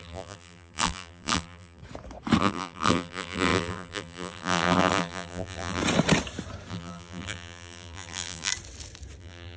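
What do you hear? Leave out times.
Metal spade blade digging into stony, grassy soil.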